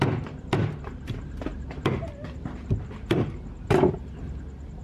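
Cleaver chopping raw chicken on a wooden chopping board: about five sharp knocks at uneven intervals.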